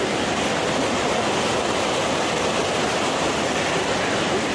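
Fast, turbulent mountain river rushing steadily.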